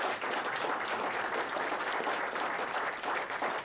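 Audience applauding, a dense, steady spread of many hand claps.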